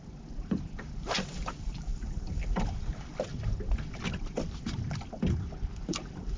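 A lure cast with a spinning rod and reel: a click, a brief swish about one and a half seconds in, then scattered light clicks and knocks as the reel is handled, over a low rumble of wind and water around the small boat.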